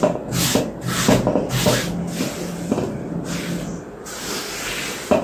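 A hand sweeping across a floured marble board, brushing small pieces of cut mantı dough along in a series of short swishes, with light clicks of the pieces.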